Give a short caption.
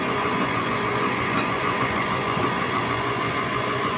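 1979 Kenwood Chef A901E stand mixer running on speed 1, its motor giving a steady whine as the flexi beater works through cake batter. A few brief knocks sound over it.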